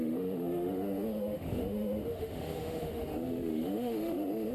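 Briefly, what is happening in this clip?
1989 Honda CR250R's 250 cc single-cylinder two-stroke engine being ridden hard on a motocross track, revving up through the gears and falling off on shifts and off-throttle over and over.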